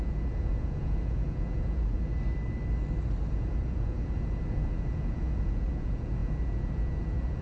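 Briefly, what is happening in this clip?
Steady cabin noise inside an Airbus A321 airliner descending on approach: a deep, even rumble of airflow and engines, with a faint steady high whine over it.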